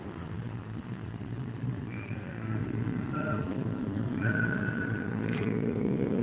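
Street traffic: motorcycles and cars passing with a steady engine and tyre rumble that swells a little partway through.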